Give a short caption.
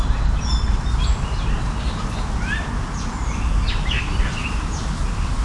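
Small birds chirping and twittering now and then over a steady low rumble of outdoor background noise, with a few faint clicks.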